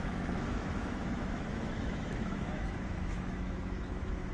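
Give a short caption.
Road traffic passing in a steady rumble.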